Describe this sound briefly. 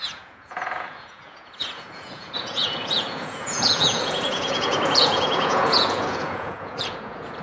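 Songbirds chirping and calling.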